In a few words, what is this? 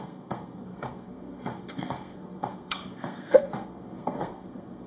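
ticking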